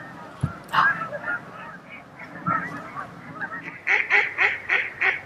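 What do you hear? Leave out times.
Flock of waterfowl (tundra swans with Canada geese) calling: a babble of overlapping calls.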